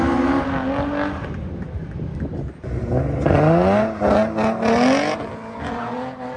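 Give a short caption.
Drift cars' engines revving hard up and down through a drift run, with tyres squealing.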